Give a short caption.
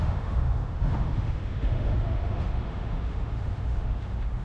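Road traffic passing along a busy road, heard over a low wind rumble on the microphone of a camera riding on a moving bicycle.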